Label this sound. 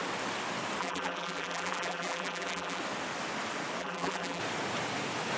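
stream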